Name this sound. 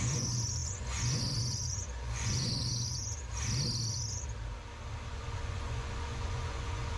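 car engine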